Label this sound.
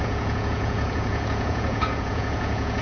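fire truck engine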